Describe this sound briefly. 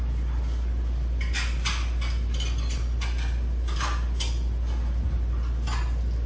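A spoon and chopsticks clinking now and then against a ceramic soup bowl, over a steady low rumble.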